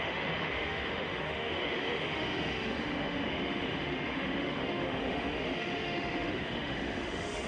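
Class 334 Juniper electric multiple unit running past along the platform: a steady rumble of wheels on rail with a faint whine over it.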